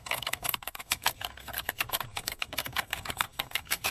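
Typing on a computer keyboard: a quick, uneven run of key clicks, about seven a second, fading out near the end.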